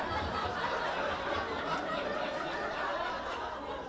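Comedy-club audience laughing at a joke, the laughter dying down over the last second or so.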